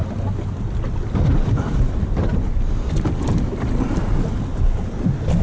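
Wind buffeting the camera microphone over the steady low rumble of a boat at sea, with a few light clicks.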